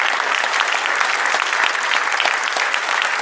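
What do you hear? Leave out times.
A large audience of a few hundred people applauding.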